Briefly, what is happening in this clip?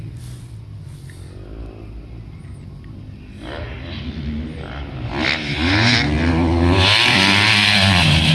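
Off-road motorcycles riding a motocross track, their engines revving up and falling back again and again as they ride past.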